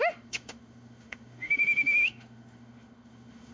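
A dog's rubber squeaky toy being chewed: a short squeal rising in pitch, a few clicks, then a high, slightly wavering squeak of under a second that bends upward as it ends.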